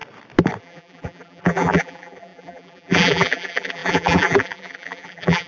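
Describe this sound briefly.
Rocks and gravel clattering against the steel nozzle of an M625 HD P gold hand dredge as it sucks up river gravel, heard underwater.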